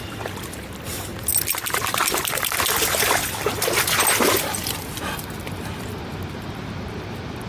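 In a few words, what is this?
dog splashing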